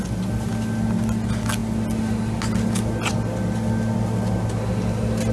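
A few faint clicks and taps from handling a glued card-stock panel and setting down a plastic liquid-glue bottle, over a steady low hum.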